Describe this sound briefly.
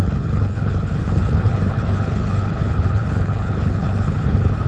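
Heavy rain and gusting wind heard from inside a car: a steady low rumble with a hiss of rain over it.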